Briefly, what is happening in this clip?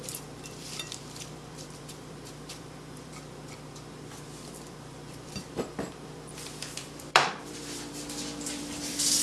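Plates and dishes clinking and knocking on a kitchen counter.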